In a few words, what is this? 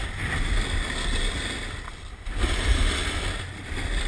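snowboard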